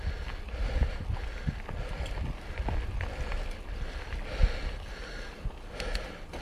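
Mountain bike rolling along a dirt trail: tyres on the ground and the bike knocking and rattling over bumps, with wind buffeting the microphone.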